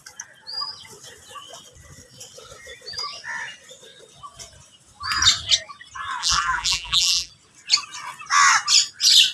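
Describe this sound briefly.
A flock of house crows and mynas calling in short, harsh bursts at a food bowl, with wing flaps as birds jostle and fly up.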